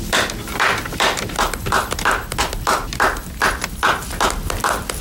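Hands clapping: a steady run of separate, distinct claps, about three a second.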